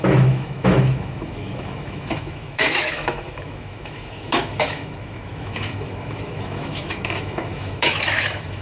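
A metal spatula scrapes and clanks against a steel wok as stir-fried squid is stirred and scooped out. The strokes come irregularly, with louder scrapes about two and a half seconds in and again near the end.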